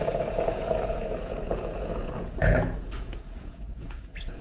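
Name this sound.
wine pour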